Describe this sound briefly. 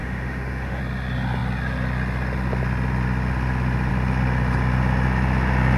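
Yanmar tractor's diesel engine running steadily while pulling a rotary tiller through the soil.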